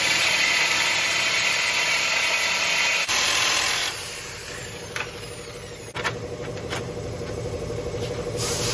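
Jigsaw cutting through a metal plate, the centre section of a car's upper shock mount. The cutting is loud up to about four seconds in, then stops, followed by quieter buzzing and a few knocks.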